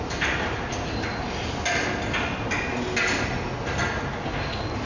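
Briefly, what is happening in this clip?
2006 Suzuki GSX-R1000 front rim with its brake disc spinning on a spindle stand. It makes a steady rolling rumble.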